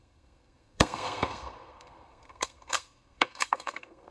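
A single shot from a French Lebel Model 1886/93 bolt-action rifle in 8mm Lebel about a second in, loud and sharp with an echo fading over about a second. Then the bolt is worked: a string of sharp metallic clicks and clacks over the last two seconds.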